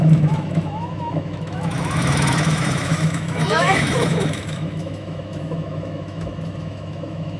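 Sewing machine running with a steady low hum as it stitches through fabric, louder for a stretch in the middle, with voices talking in the background.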